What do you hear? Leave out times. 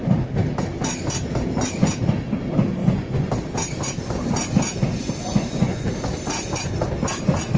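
SBB electric passenger train rolling over the pointwork of a station approach, its wheels clacking in repeated groups over rail joints and switches above a steady rumble.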